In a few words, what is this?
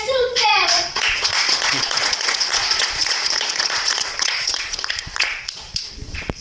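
applause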